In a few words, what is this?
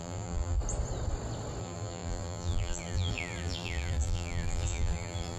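songbird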